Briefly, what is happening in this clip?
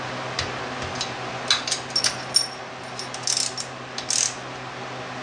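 Torque wrench ratcheting and clicking on the cylinder-head bolts of a Kohler lawn-tractor engine as they are drawn down to 15 foot-pounds: scattered short metallic clicks and ticks.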